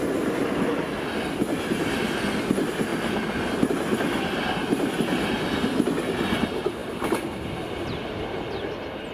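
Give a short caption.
A train passes over the level crossing.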